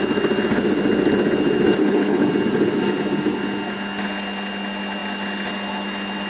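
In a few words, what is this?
workshop tools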